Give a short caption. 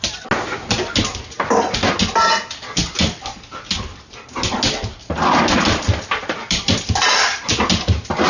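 A dog making short whining and yipping sounds among scattered knocks and clicks.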